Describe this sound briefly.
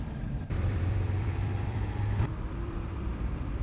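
Outdoor street ambience: a steady rumble of engine and traffic noise with a low hum.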